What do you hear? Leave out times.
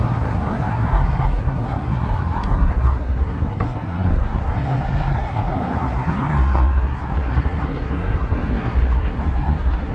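Steady city road traffic: cars running past on the street, a constant low rumble with no single event standing out.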